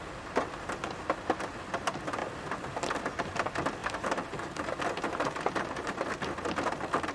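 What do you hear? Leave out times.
Heavy thunderstorm rain falling steadily, with many sharp close drop hits.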